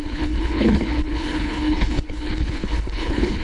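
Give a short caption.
Airflow buffeting a microphone mounted on a hang glider in flight: a steady, rumbling wind roar with a wavering hum running through it.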